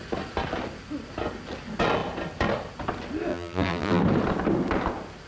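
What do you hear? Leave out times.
Banging on a heavy wooden door.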